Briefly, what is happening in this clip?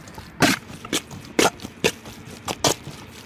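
Metal spoon knocking against a metal bowl while stirring sliced beef in its sauce marinade.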